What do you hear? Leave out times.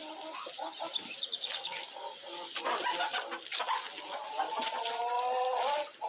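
Chickens clucking and a rooster crowing, with repeated calls in several bouts and scattered sharp clicks.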